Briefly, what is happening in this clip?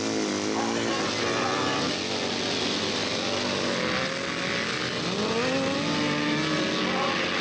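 Several grasstrack racing sidecar outfits' engines revving hard as they race. The engine pitch rises and falls again and again as they accelerate, shut off for corners and pass by.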